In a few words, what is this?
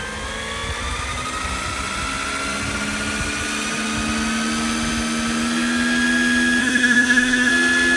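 model helicopter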